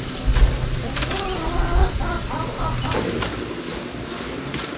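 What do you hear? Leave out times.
Insects droning in one steady high tone.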